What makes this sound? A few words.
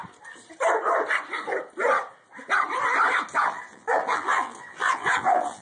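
dog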